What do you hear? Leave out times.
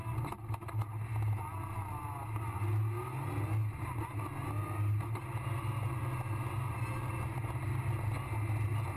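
Rally car's engine running hard, heard from inside the cockpit, its revs rising and falling through the gears.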